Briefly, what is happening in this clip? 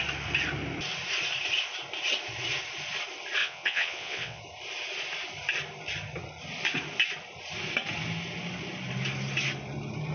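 Fried noodles sizzling in a hot wok while a metal spatula scrapes and tosses them, with repeated sharp clacks of the spatula against the wok.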